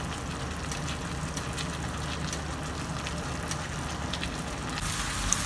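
Shrimp in a honey-soy marinade sizzling in a frying pan as the sauce reduces down to a sticky glaze, with scattered small pops and crackles. The sizzle turns louder and brighter about four and a half seconds in.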